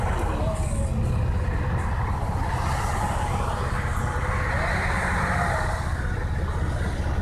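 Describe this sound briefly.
Truck-mounted crane's engine running steadily with a deep, even rumble.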